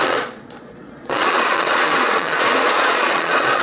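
Compact single-serve blender motor pulsed on and off while blending mixed seafood and water into a chunky paste. It cuts out about half a second in, starts again abruptly about a second later, and runs until near the end, its pitch sagging and recovering as the load shifts.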